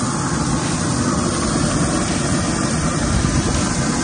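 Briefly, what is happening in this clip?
Turkey burger patties sizzling as they are laid on the hot grate of a Pit Boss pellet grill at 400 degrees.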